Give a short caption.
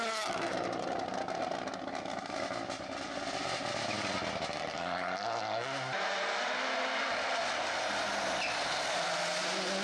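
Toyota GR Yaris rally car engine revving hard at speed. Its pitch climbs steeply and drops again at each gear change, over several passes.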